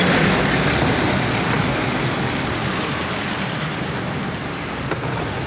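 City street traffic noise: cars passing close by, loudest at the start and slowly fading.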